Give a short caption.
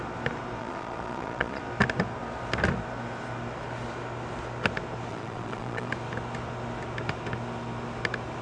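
Camera handling noise: scattered light clicks and taps at irregular spacing over a steady hum.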